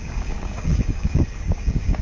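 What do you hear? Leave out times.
Mountain bike riding along a dirt forest singletrack: tyres rolling over the packed dirt with the bike rattling and clicking over roots and stones, and wind buffeting the microphone.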